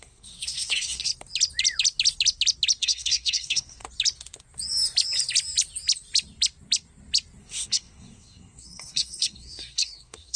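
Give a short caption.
Bar-winged prinia (ciblek) singing vigorously.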